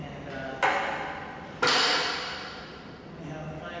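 Metal parts of a dry-cut metal saw knocking together as the motor head and its two-piece blade guard are moved by hand: two clanks about a second apart, the second louder, each leaving a ringing tail that fades away.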